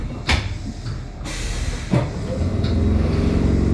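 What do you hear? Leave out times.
Kōnan Railway 7000-series electric train braking to a stop.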